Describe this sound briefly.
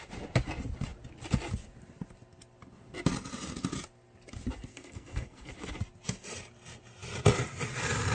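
Hands working inside a cardboard shipping box with a small metal cutting tool: irregular scraping, rubbing and knocks against the cardboard and packing.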